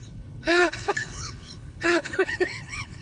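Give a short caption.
A kitten meowing.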